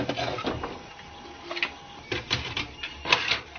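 Hard 3D-printed plastic helmet pieces being handled, giving an irregular string of light clicks and knocks.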